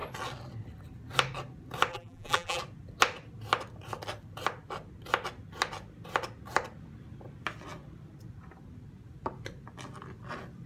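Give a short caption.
Kitchen knife chopping red bell pepper on a plastic cutting board.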